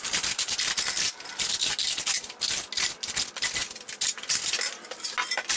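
Clear plastic wrapping crinkling and rustling in a rapid, irregular crackle as it is pulled off a new steel tire carrier, with one sharper sound about five and a half seconds in.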